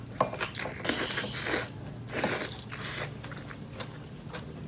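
Close-miked crunchy chewing of a grilled beef roll wrapped around enoki mushrooms and bell pepper strips. There is a sharp bite about half a second in, then irregular crunches over the next few seconds, and the chewing grows quieter near the end.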